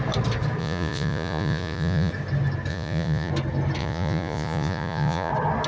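Caterpillar 320D excavator's diesel engine idling steadily at a set idle of about 1000 rpm, with scattered small metal clicks from a 13 mm spanner tightening the accelerator cable linkage nut.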